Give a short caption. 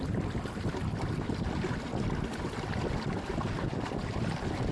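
Wind buffeting the microphone over the rush and splash of water along the hull of a Hobie trimaran sailing kayak under sail.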